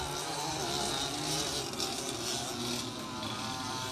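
Several dirt-track racing karts' small engines buzzing as they lap the track, their pitches overlapping and rising and falling as they pass.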